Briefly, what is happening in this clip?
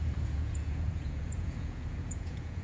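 Wind buffeting the microphone in a steady low rumble, with a man chewing a soft bread-bun egg sandwich close to the mic.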